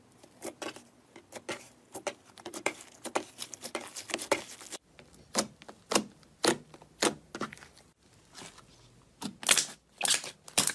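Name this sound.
slime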